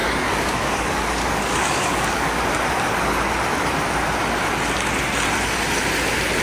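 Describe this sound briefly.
Rain-swollen mountain stream rushing over rocks, a steady, unbroken wash of water noise.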